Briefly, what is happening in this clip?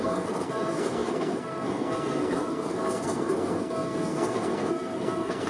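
Electric commuter train passing over a level crossing: a loud, steady rumble of wheels on rail, with scattered clicks as the wheels cross rail joints and a set of steady high tones held over it.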